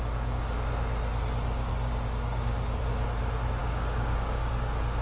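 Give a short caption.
A 2004 Goodman 3.5-ton heat pump's outdoor unit running steadily: a deep, even hum under a constant rush of noise. Frost is building on its condenser coil.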